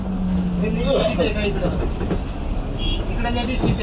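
City bus in motion heard from inside its cabin: a steady low rumble with a low drone through the first second and a half, under faint voices.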